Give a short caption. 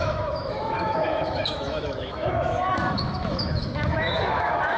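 Indoor volleyball rally in a large gymnasium: the ball being struck, with players and spectators calling out.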